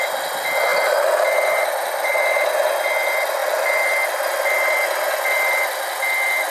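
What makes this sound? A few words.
reversing beeper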